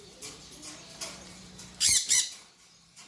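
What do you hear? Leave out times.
Blue-and-gold macaw flapping its wings and squawking.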